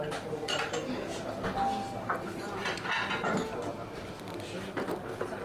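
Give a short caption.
Chopsticks and small ceramic dishes clinking and tapping now and then over a low murmur of restaurant voices.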